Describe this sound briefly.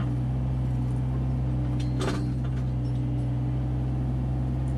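Diesel engine of a compact earthmoving machine running steadily at a constant speed.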